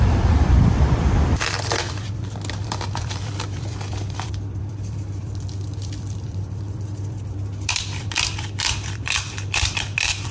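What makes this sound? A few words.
frying pan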